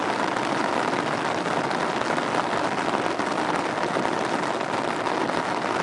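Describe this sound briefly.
Rain falling on wet asphalt.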